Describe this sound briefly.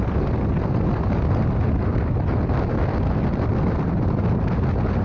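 Wind buffeting the microphone of a camera on a riding maxi scooter, a steady rush that covers the scooter's engine and tyre noise at about 40 to 60 km/h.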